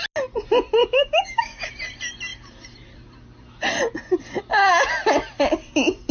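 A person laughing in short, quick giggling bursts. The laughter stops about two seconds in and starts again about a second and a half later.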